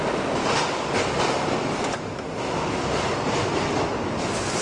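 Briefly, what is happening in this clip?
A steady, loud rushing noise with no clear rhythm or pitch.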